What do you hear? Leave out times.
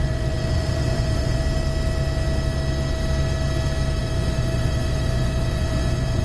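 Helicopter engine and rotor noise heard from inside the cabin as the helicopter takes off and climbs: a loud, steady deep drone with a steady whine of several high tones above it.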